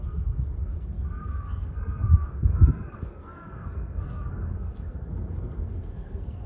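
A crow cawing in a quick series of short calls, about two a second, with a couple of low thumps about two and three seconds in.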